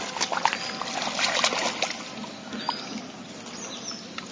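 Hands groping in shallow muddy water and wet grass: irregular splashes, squelches and trickles with sharp little clicks, and a louder stretch of splashing about one and a half seconds in.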